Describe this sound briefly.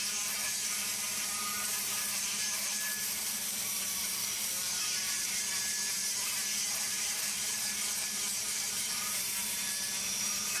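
High-speed die grinder running steadily with its bit cutting into the aluminum exhaust port of an LS cylinder head, a continuous high whine over grinding hiss as the port is smoothed and roughed in around the valve seat.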